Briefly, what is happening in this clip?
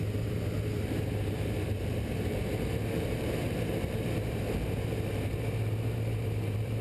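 Rotax 912 four-cylinder boxer aircraft engine, fitted with an AeroInjector, and its propeller running steadily in flight, heard from inside the cockpit with a rush of air noise.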